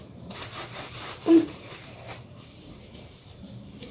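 Gloved hands and a comb working hair dye through hair, giving a faint soft rubbing. One brief louder sound comes about one and a half seconds in.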